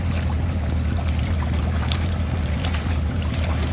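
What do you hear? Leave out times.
Light water lapping and splashing over a steady low rumble.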